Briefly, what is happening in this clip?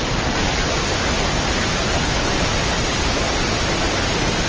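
Steady, unchanging noise hiss spread evenly from low to high pitches: the noise bed of a subliminal affirmation recording.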